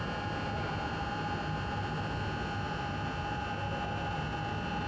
Milano Porta Vittoria - Train coming into the underground station of Porta Vittoria
Warning: start with a low volume. The trains passing through this station seem like they become noisier every day. Recorded with a Zoom H6 Handy Recorder, XY 90° capsule.
Lombardia, Italia